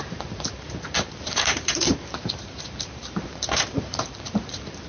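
Schipperke dog chewing a dried lung treat: faint, irregular crunches and clicks as she bites into the dry, airy meat.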